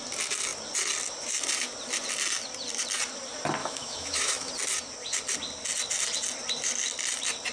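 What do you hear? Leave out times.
A cleaver shaving the skin off a purple yam: many short scraping strokes, coming thick and fast through most of it, over a steady high buzz of insects.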